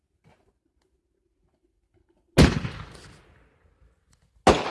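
Fireworks going off: two loud bangs about two seconds apart, each trailing off as it fades.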